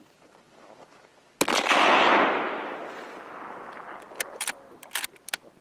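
A single rifle shot from a prone shooter's scoped, bipod-mounted long-range rifle: one sharp crack about one and a half seconds in, followed by a long echo that fades over about three seconds. A few short, sharp clicks follow near the end.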